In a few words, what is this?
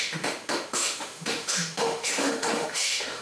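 beatboxing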